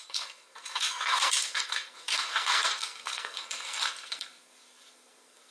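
Plastic packaging crinkling and crackling as it is handled and opened, in a dense run of sharp crackles that stops about four seconds in.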